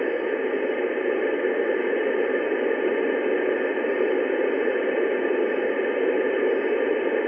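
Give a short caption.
Steady FM receiver static from an Icom IC-9700's speaker, tuned to the ISS voice repeater's UHF downlink, with no one talking through the repeater.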